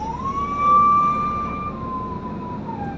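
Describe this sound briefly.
An emergency vehicle's siren wailing, heard from inside a moving city bus over the bus's steady engine hum.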